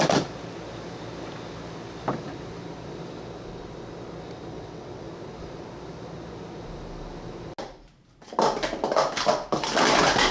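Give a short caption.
Hard plastic sport-stacking cups clicking and clattering against each other and the mat during a fast timed stack.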